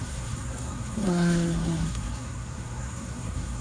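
A single drawn-out spoken "Wow!" about a second in, over faint steady background noise; no other sound stands out.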